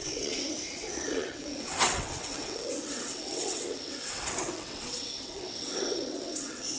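Homing pigeons cooing, many soft coos overlapping one another, with a single sharp knock a little under two seconds in.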